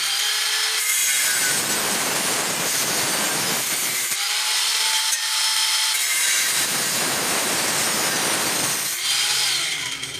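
Hand-held power cutter with a spinning disc starting up and cutting light steel framing: two heavy cutting stretches with a free-running whine between them around the middle, then winding down from about nine and a half seconds in.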